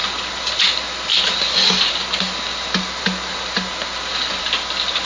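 Light, irregular clicking at a computer, with the sharpest clicks in the first two seconds and fainter taps spread through the rest.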